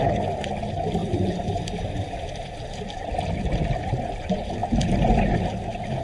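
Flowing stream water heard underwater: a steady low rushing and gurgling with a few faint clicks.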